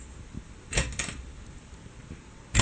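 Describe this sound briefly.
Ceiling fan pull-chain switch clicking and its metal ball chain rattling, in four short bursts.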